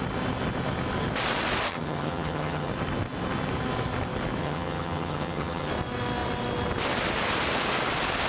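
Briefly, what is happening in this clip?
RC airplane's motor and propeller running at a steady pitch, recorded from the onboard camera, with wind rushing over the microphone.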